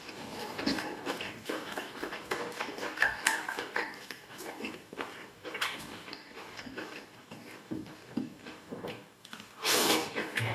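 Close-miked chewing and wet mouth noises of a man eating with chopsticks, full of small clicks and smacks. About nine and a half seconds in, a louder slurp as he takes another mouthful.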